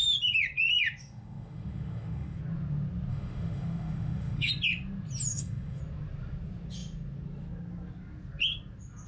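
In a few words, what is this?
thrush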